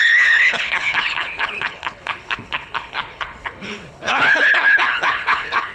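A man laughing hysterically. A high-pitched wheezing cackle opens it and breaks into a rapid run of short 'ha' bursts, then a second loud cackle comes a little past four seconds in and trails off into more short bursts.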